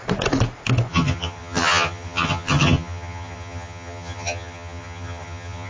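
Typing on a computer keyboard: a quick run of keystrokes that stops about three seconds in, followed after a pause by one faint click.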